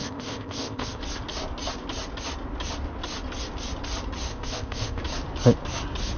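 Kao Kantan Mypet household cleaner sprayed from its trigger spray bottle, squeezed over and over in quick succession: a short hiss with each pull, about four a second.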